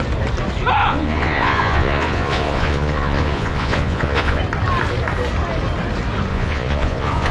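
Indistinct voices of softball players and spectators calling out, with one louder call about half a second in, over a steady low rumble.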